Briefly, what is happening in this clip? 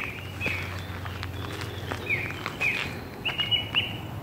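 A woodland bird calling a run of short chirps, each falling a little in pitch, over a faint low hum, with a few light clicks.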